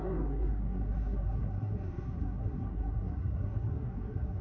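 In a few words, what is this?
train horn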